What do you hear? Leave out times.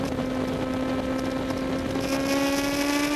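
Honda CBR sport bike's engine under way on a race track.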